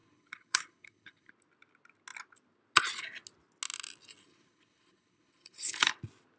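Small clicks, taps and scrapes of a screwdriver backing small screws out of a wireless mouse's plastic underside, with a sharper tap about two and a half seconds in and brief scrapes as the parts are handled and set down.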